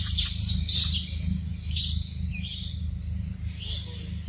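A few short, high bird chirps, one bending in pitch, scattered through the second half, over a steady low rumble. A run of sharp crackles dies away about a second in.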